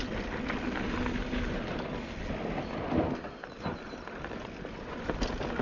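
Mountain bike rolling fast down a dirt singletrack: tyres rushing over loose dirt and gravel, with a few knocks and rattles from the bike over rough ground, mixed with wind rush on the microphone.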